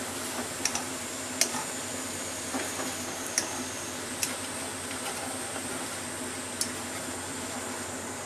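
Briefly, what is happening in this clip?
Bacon and eggplant slices sizzling steadily in a pot as they are stir-fried. Wooden cooking chopsticks tap and click against the pot now and then.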